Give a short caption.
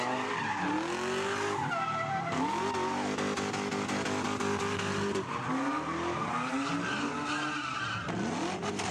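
Cars doing donuts and drifting.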